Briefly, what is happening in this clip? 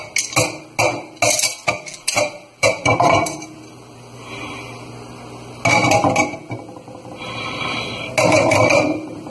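Small round candies rattling and clinking in clear tumblers, with the cups knocking against a stainless steel sink: scattered sharp clinks and clusters of rattles separated by short quiet gaps.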